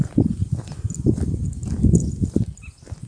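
Footsteps walking on a gravel track, heard as a run of dull thuds at walking pace.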